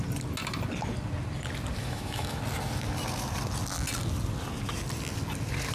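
Eating sounds at a table: metal spoons clicking now and then against ceramic plates and bowls, with chewing close to clip-on microphones.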